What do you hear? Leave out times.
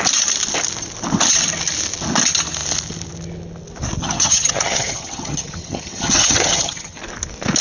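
Boots kicking and scuffing gravelly dirt onto a burning lawn mower engine to smother the fire.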